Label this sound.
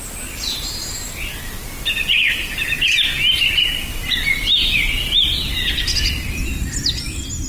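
songbird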